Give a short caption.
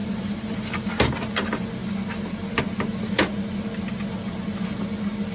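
Steady low hum of computer servers. Over it come scattered sharp clicks and clacks as a small screwdriver works screws in the plastic casing of a weather station display, and tools and casing parts are handled and set down on a wooden bench.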